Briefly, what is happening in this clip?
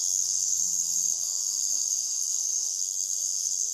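Male Cassin's 17-year cicada (Magicicada cassini) giving its high-pitched buzz as it takes off in flight, slowed down sixteen times so that it is drawn out.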